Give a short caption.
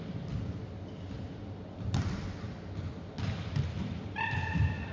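A volleyball and players' feet thudding on a wooden sports-hall floor, each thud echoing round the large hall.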